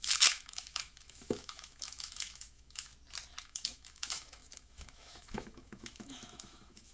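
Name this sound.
booster pack wrapper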